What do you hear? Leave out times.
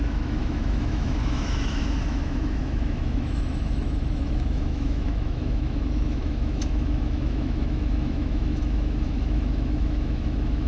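Car idling while stopped in traffic: a steady low engine hum heard from inside the cabin, with faint sounds of other traffic passing now and then.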